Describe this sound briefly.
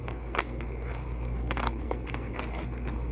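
Paper towel crinkling and rustling in scattered small ticks as a hamster shifts about in it, with a few sharper crackles, over a steady low hum.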